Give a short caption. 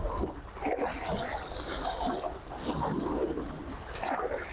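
Choppy sea waves splashing and sloshing at the shore, with strong wind buffeting the microphone.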